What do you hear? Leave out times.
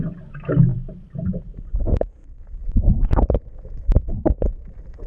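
Low rumbling and dull knocks on an action camera's waterproof housing.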